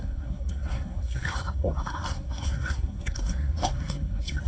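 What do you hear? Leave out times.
Close-up eating sounds of a McFlurry with chocolate-covered pretzel pieces: irregular chewing with small mouth clicks and smacks, over a steady low hum.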